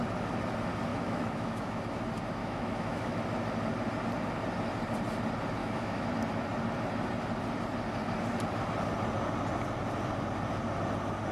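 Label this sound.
diesel locomotive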